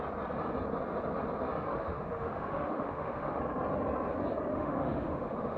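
Handheld blue gas-cartridge blowtorch burning, an even rushing hiss that holds steady throughout.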